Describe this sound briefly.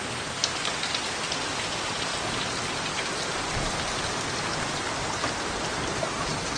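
Heavy thunderstorm rain pouring steadily.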